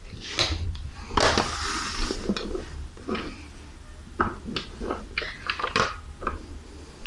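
Plastic floor nozzle of a 1980s Toshiba VC-222 vacuum cleaner being handled and turned over on fabric, with the motor off: scattered clicks and knocks, the loudest about a second in, followed by a brief rustle.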